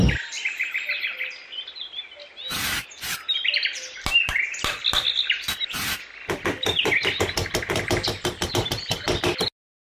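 A loud thud at the start, then small birds chirping over a run of sharp taps and scrapes from a small steel trowel working sand; the taps come quickly, several a second, late on, and everything cuts off suddenly near the end.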